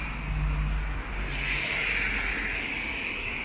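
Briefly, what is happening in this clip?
Road traffic on a wet street.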